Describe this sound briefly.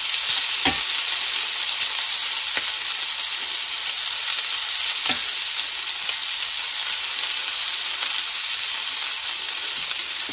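Diced potatoes, okra and corn frying in butter in a cast iron skillet: a steady sizzle.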